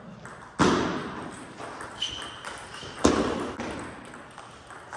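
Table tennis play in a large hall: two loud sharp knocks of the ball and bats about two and a half seconds apart, each with a long echo, among a few lighter clicks. A couple of short high squeaks come between them.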